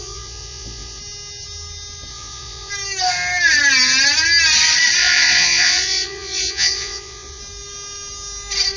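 Brushless-motor-driven circular saw of a small antweight combat robot finishing its spin-up to a steady high whine, then plunging into an old robot chassis about two and a half seconds in: the pitch sags under the load of the cut and picks up again amid loud cutting noise. It settles back to a steady whine, then bites into the chassis again near the end.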